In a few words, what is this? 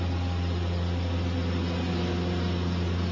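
aircraft engine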